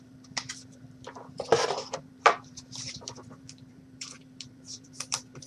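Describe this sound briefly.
Trading cards being handled and flipped through: a run of short, irregular dry clicks and rustles of card stock.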